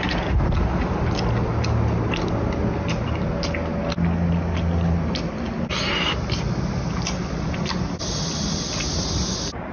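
Close-up mouth sounds of someone chewing cocktail sausages, lips smacking, with light sharp clicks of metal chopsticks on a stainless steel tray.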